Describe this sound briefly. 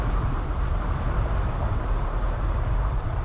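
Car on the move: steady engine and road rumble.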